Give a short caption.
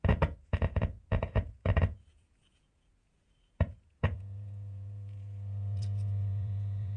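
A homemade two-transistor amplifier driving a JBL subwoofer: four short buzzing pops from the speaker as the power clip is touched on.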